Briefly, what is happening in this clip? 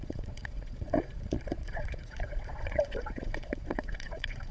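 Water sloshing and gurgling close to the microphone, over a low rumble.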